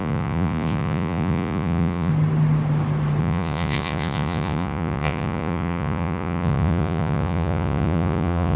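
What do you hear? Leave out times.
A blunt ceramic knife sawing back and forth through a seaweed-wrapped tofu roll on a bamboo cutting board, the dry nori making rasping strokes in several runs. The knife is not sharp enough, so it has to saw rather than slice cleanly.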